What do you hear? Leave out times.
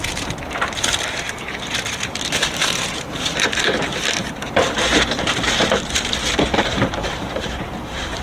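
Plastic packaging crinkling and rustling as parts are unpacked from a cardboard box, with sharp plastic clicks and knocks from handling a plastic fuel tank and its screw cap.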